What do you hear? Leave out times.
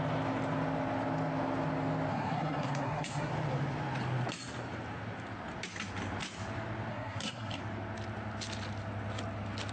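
Class 55 Deltic diesel locomotive with its Napier Deltic two-stroke engines running steadily.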